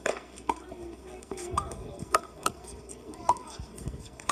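Pickleball paddles striking a hollow plastic pickleball: a string of sharp pops, about seven, irregularly spaced, the loudest about two and a half seconds in.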